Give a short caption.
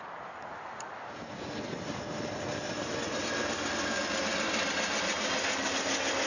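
VIA Rail passenger train led by a GE P42DC diesel locomotive passing close by at speed.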